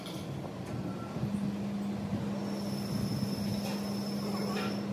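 Workshop machinery running: a steady low hum sets in about one and a half seconds in, and a high-pitched whine joins it for a couple of seconds, with a few light clicks.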